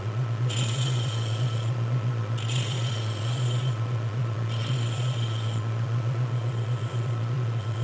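Metal lathe running with a steady low hum while a hand-held flat steel tool is pressed against the spinning work, giving a high squeal in strokes about every two seconds that grow fainter toward the end.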